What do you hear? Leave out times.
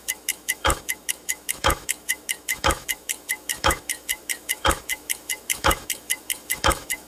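Clock ticking steadily.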